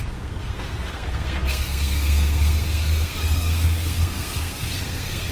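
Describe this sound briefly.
Aerosol spray-paint can hissing in bursts.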